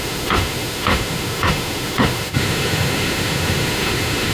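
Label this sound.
tool strikes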